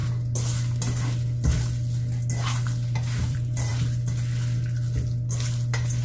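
Hands squishing and turning raw chicken breast coated in oil and breadcrumbs in a stainless steel bowl: irregular wet squelches and gritty scrapes against the metal. A steady low hum runs underneath.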